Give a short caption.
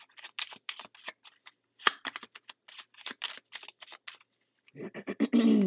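A deck of paper tarot cards shuffled by hand.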